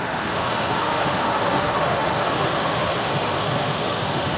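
Pork shoulder steak sizzling in hot oil in a frying pan, a steady hiss that grows a little louder in the first second.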